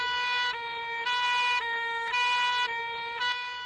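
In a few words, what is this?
siren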